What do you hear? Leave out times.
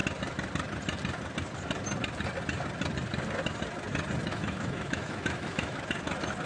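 Engine running steadily under belt load, driving an antique John Deere stationary hay press.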